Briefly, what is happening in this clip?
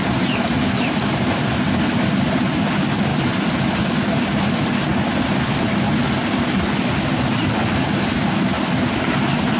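Steady low hum of background noise with a faint, thin high tone held over it and an occasional faint click.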